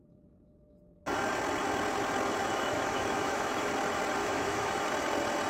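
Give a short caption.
Metal lathe cutting a spinning metal workpiece, peeling off long ribbons of chips.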